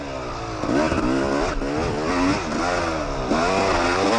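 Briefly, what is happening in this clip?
Yamaha YZ250 two-stroke dirt bike engine, heard from on the bike, revving up and down without pause as the throttle is worked and gears change through the trail's turns.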